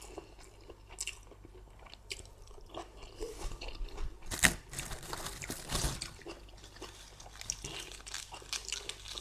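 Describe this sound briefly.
A person chewing and crunching mouthfuls of spicy papaya salad with rice noodles and raw greens, in irregular crunches throughout.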